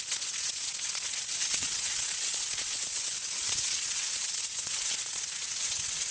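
Brush fire crackling steadily as flames burn through yucca clumps and shrubs in a prescribed burn: a dense, continuous crackle of many small pops.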